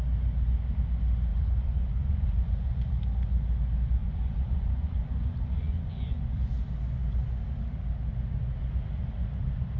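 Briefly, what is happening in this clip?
Low, steady rumble of wind buffeting the microphone, fluttering without a break, with a few faint ticks over it.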